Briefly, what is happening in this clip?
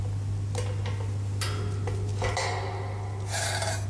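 Scattered metal clinks and scrapes as a gold monstrance is handled on the altar.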